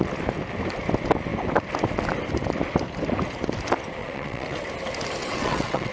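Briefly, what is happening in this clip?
Wind buffeting the microphone of a handlebar camera on a bicycle riding along asphalt, with frequent short clicks and rattles from the bike over the rough road surface.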